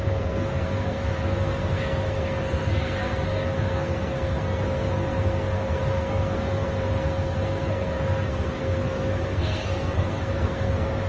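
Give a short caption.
Electric commuter train running: a steady low rumble with a constant whine.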